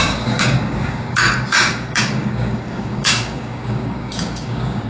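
A series of sharp, hard knocks at irregular intervals, about seven in all, the loudest two coming close together a little over a second in.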